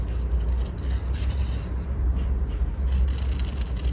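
Scissors snipping through a photo print in a few short, irregular cuts, with the paper rustling as it is handled, over a steady low hum.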